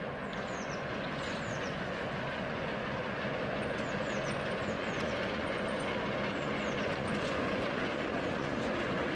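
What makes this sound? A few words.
diesel locomotive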